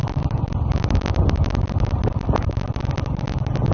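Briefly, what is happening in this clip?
Motorcycle riding along at speed: a steady low engine and road rumble mixed with wind buffeting the microphone, with frequent crackles.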